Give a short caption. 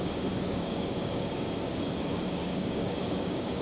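Steady engine and road noise inside a 2018 Gillig Low Floor transit bus under way.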